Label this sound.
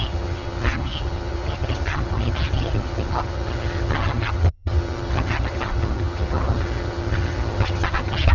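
mains hum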